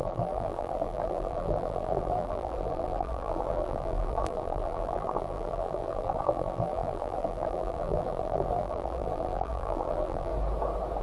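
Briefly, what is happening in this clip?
Muffled underwater sound of a freshwater stream picked up by a submerged camera: a steady low rumble and hiss of moving water, with faint scattered ticks.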